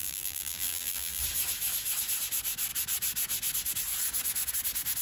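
Hand sanding of filler on a vinyl car seat with a sanding pad: rapid, even back-and-forth strokes making a steady scratchy hiss. The filler has been softened with solvent so it can be sanded smooth.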